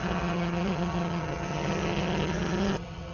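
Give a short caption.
DJI Phantom 3 quadcopter's four propellers and motors buzzing in flight, a steady many-toned whine.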